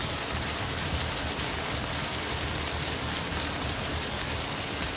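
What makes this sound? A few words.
boiling water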